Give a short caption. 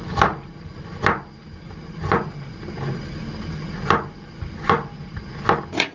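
Kitchen prep sounds.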